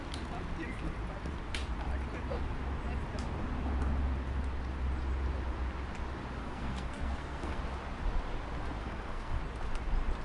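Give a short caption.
Footsteps on cobblestones while walking, scattered clicks over a steady low rumble.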